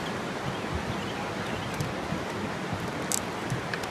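Footsteps of several people crossing a wooden-planked suspension footbridge, a few faint knocks and clicks over a steady rushing noise.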